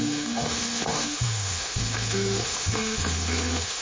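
Diced potatoes and red onion sizzling as they fry in avocado oil in a non-stick GreenPan, stirred with a wooden spatula that scrapes and knocks against the pan now and then.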